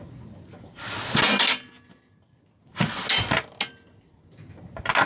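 Stainless steel security-bar gate and its chrome bolt latch being worked by hand: sharp metal clacks and clicks in three bursts. The first, about a second in, starts with a short scrape; the second comes about three seconds in; the last comes near the end.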